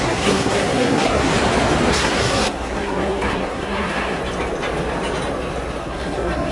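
Freight train wagons rolling past close by, with a run of repeated knocks from the wheels. About two and a half seconds in, the sound cuts to a lower, steadier rumble of a second freight train with a locomotive at its head.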